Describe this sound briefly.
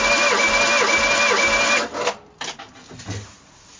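Ford Pinto four-cylinder engine cranking over on its starter motor for a compression test.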